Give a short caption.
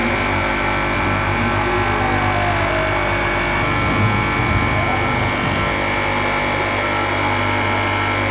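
Wintech oscillating-blade foam profiler running steadily as it spiral-peels a foam block: a steady machine whine with a high tone and a low hum, and a motor tone rising and falling a few times.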